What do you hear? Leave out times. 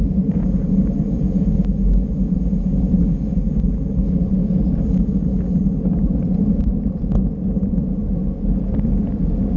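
Steady low wind rumble on the microphone of a camera carried on a racing bicycle, with road and tyre noise under it, unbroken while riding.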